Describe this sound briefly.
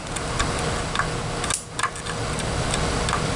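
Irregular sharp clicks and snaps, about a dozen, as a live lead from a 13.8 V, 23 A power supply is touched to a motherboard's components, over a steady low hiss.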